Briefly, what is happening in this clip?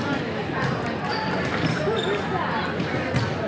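Indoor hockey game in a large echoing hall: voices of players and spectators overlapping, with sharp knocks of sticks on the ball and the ball off the boards scattered through.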